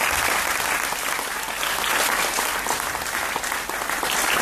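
Audience applauding, a dense steady clapping of many hands.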